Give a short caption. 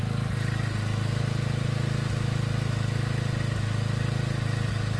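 Double-acting hydraulic pump unit's engine running steadily with an even, low pulsing hum during a test run after servicing.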